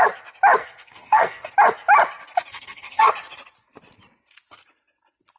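Young Mountain Cur barking treed, standing against the trunk and barking up at a baby squirrel in the tree: about seven short, sharp barks, roughly two a second, stopping about three and a half seconds in.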